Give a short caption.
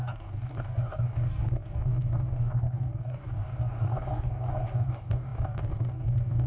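Mountain bike riding over a rough dirt singletrack: wind rumbling on the bike-mounted camera's microphone, with scattered knocks and rattles from bumps in the trail.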